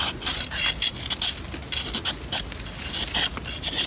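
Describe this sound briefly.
A knife blade shaving a thin strip of rattan.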